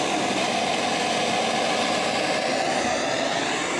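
Propane torch flame burning with a steady, even hiss while it preheats the oil reservoir of a home-built vegetable-oil vapor carburetor.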